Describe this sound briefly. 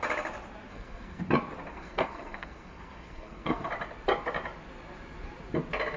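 Alpine coaster cart clanking and rattling along its tubular steel rail track: a string of irregular sharp metallic clanks over a low rumble.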